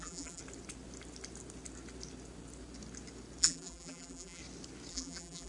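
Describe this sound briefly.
Cat chewing pieces of raw chicken: faint wet clicks and smacks.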